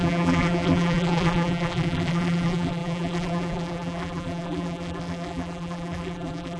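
A motor vehicle engine running with a steady low hum and a broad noise over it, slowly growing quieter.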